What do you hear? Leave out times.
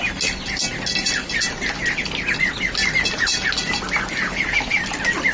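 A flock of young ducks peeping continuously, many short, high calls overlapping in rapid runs.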